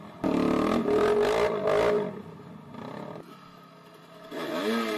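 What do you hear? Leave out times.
Dirt bike engines revving up and down in repeated bursts as they claw up a steep dirt single track.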